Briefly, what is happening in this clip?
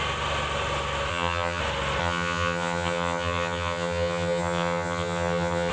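Massey Ferguson 240 tractor's three-cylinder diesel engine running steadily under the heavy load of an overloaded sugarcane trolley, with a held whine over the engine drone.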